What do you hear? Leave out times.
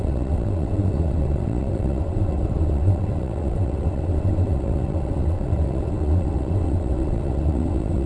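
Ruf CTR's twin-turbo flat-six running at low revs, heard from inside the cabin.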